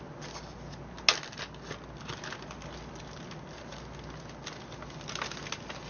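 Handling noise from small parts and packaging: one sharp click about a second in, then scattered lighter clicks and crinkling near the end, over a low steady hum.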